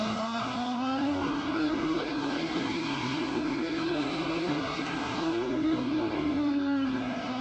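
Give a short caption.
Suzuki GSX-R 750 inline-four engine at full pace on a track lap.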